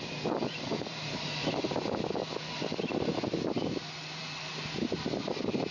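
Parked Airbus A320 airliner giving off a steady low hum and a high whine, with gusty wind buffeting the microphone throughout.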